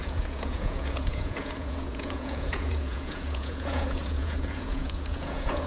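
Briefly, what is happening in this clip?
A mountain bike ridden fast along a forest trail, with wind buffeting the on-bike camera's microphone, tyre noise and the bike rattling and knocking over bumps.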